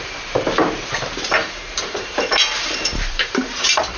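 Scattered knocks and clinks of hard objects being handled, a few with a short metallic ring.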